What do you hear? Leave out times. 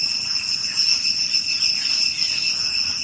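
Steady insect chorus, a drone held in several high pitches throughout.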